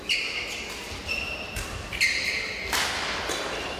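Badminton rally: sharp racket hits on the shuttlecock about a second apart, mixed with short high squeaks and low thuds from the players' shoes on the court floor.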